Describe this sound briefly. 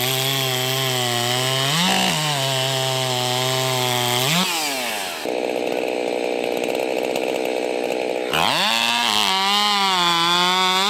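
80cc-class two-stroke racing chainsaws run wide open and cut through a timber cant. The engine pitch sags each time a saw loads into the wood and climbs again as it breaks through, over and over, as one saw after another makes its cuts.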